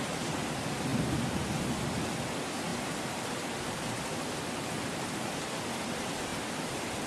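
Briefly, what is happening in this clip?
Heavy rain falling steadily.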